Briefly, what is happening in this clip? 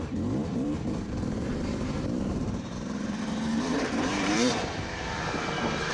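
Yamaha YZ dirt bike engine heard on board from the rider's helmet, revving up and falling back again and again as the throttle is opened and closed while riding.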